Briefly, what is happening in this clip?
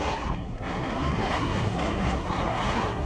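Heavy wind buffeting an action camera's microphone as a skier runs fast downhill, mixed with the hiss of skis sliding on packed snow; the noise dips briefly a few times.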